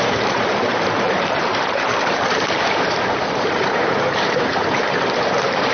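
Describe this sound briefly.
Small sea waves washing and lapping on a pebble shore, a steady wash of water, with now and then a faint click.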